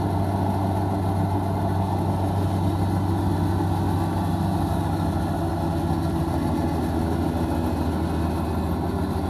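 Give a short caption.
A Kubota DC-35 rice combine harvester's diesel engine running steadily as the machine harvests rice, at a constant level with no change in speed.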